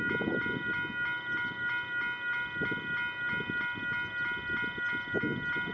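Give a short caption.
Railway level crossing warning bell ringing in rapid, even pulses as a train approaches.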